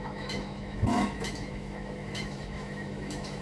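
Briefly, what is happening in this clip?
Kitchen clatter: small clicks and clinks of dishes and utensils being handled and set down.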